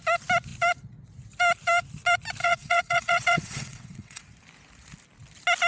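Metal detector beeping in quick runs of short, identical mid-pitched tones as its search coil sweeps over the ground, each run signalling metal under the coil. First comes a run of about five beeps, then about ten after a short pause, then four more near the end.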